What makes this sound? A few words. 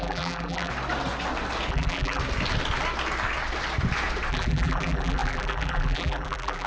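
applause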